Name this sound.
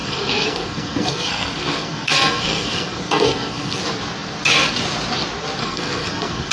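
wok stirring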